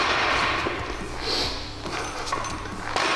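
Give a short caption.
Squat cleans with a barbell loaded with bumper plates.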